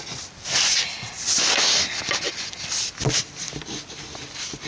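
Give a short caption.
A pen scratching across paper in short strokes as words are handwritten, with a few sharp knocks in between.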